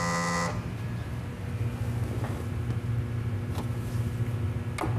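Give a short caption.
Refrigerant identifier's sample pump running with a steady electric buzz as it draws refrigerant from the A/C low side for analysis.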